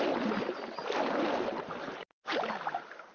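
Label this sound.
water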